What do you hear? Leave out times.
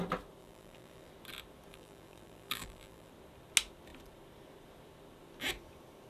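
Hand saddle stitching on thick leather: five short rasps and clicks as thread is drawn through the stitch holes and a small pair of nippers works the stitched edge.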